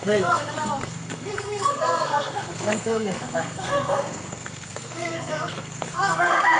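A rooster crowing: one long, held call over the last two seconds, the loudest sound here.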